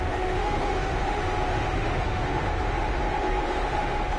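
SpaceX Starhopper's single Raptor rocket engine firing steadily as the vehicle hovers and descends to land: a loud, continuous rumble with a steady tone running through it.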